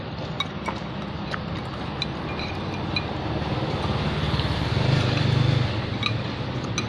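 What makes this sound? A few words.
traffic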